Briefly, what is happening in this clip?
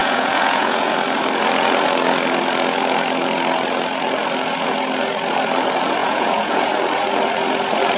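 A light aircraft's piston engine and propeller running.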